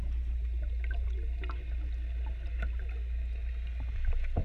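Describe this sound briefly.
Underwater sound of hull cleaning: a steady low rumble, scraping on a barnacle-fouled boat hull, and loud gurgling bursts of a diver's exhaled bubbles rushing past.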